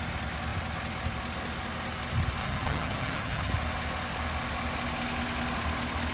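2017 Ford F550 rollback tow truck's engine idling steadily.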